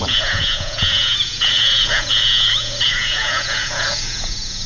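Predator game call sounding a run of about six short animal cries, each about half a second long and evenly spaced, stopping a little over three and a half seconds in. Insects chirr steadily underneath.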